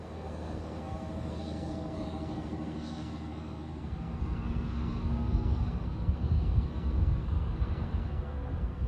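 John Deere tractor engine running steadily. About three and a half seconds in it gets louder, with a heavier, uneven low rumble.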